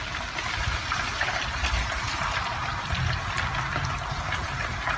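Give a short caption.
Breaded tilapia pieces sizzling and crackling in a pot of hot oil as they fry.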